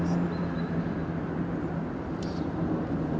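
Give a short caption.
A historic tram running towards the listener on its track.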